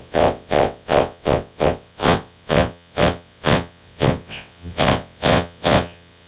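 Meat mallet pounding cutlets of meat thin under plastic wrap on a board: a steady run of sharp strokes about three a second, with a short pause near the end.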